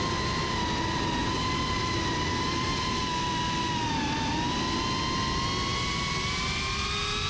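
GEPRC FPV quadcopter's motors and propellers whining steadily, with a rushing noise underneath. The pitch dips slightly about four and a half seconds in, then climbs gradually toward the end as the drone rises.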